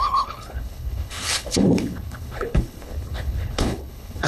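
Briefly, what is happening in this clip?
Two people laughing hard, mostly silently.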